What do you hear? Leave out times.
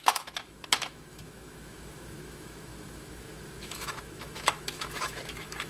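Plastic clicks and clacks from a toy mini bowling game: a hand-worked launcher flicks a small plastic disc down a cardboard lane at plastic pins. About a dozen sharp clicks come at irregular intervals over a faint steady hum.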